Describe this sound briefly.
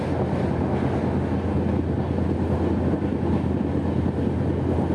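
Express passenger train running along the track.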